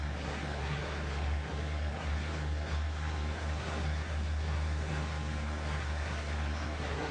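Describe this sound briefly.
Diesel engines of a KiHa 47/48 railcar set running with a steady low drone as the cars roll slowly past.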